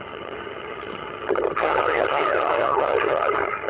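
Steady radio hiss on the mission-control communications loop. About one and a half seconds in, a voice comes over the loop, sounding thin and telephone-like, and talks until near the end.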